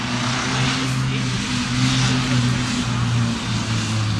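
Stock Volvo 245 DL engine driven hard on an autocross course, a steady drone that shifts a little up and down in pitch.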